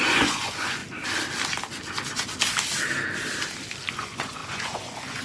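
Hands rubbing thick homemade shaving-soap lather over a bald scalp and beard: faint wet squishing with many small crackles.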